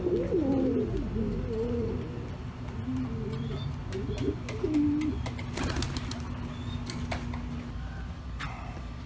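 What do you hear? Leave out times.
Pouter pigeons cooing.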